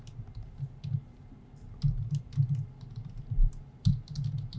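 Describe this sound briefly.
Typing on a computer keyboard.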